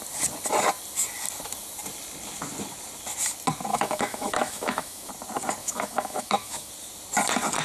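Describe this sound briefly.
Kitchen handling clatter from a frying pan, chopsticks and dishes.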